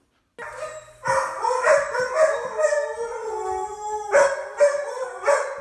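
A dog howling in long, wavering notes that bend up and down in pitch, starting about half a second in and pausing briefly about four seconds in.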